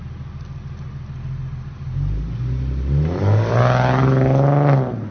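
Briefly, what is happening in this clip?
2008 Infiniti G37 Coupe's 3.7-litre V6, breathing through high-flow cats and a Manzo axle-back exhaust, making repeated flybys.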